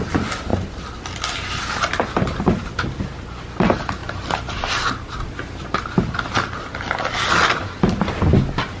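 Paper cupcake liners crinkling, with a scatter of light clicks and taps as dry cat treats are doled out into them.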